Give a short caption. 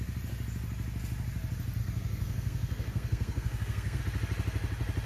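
Honda CRF250 Rally's single-cylinder engine running steadily close by.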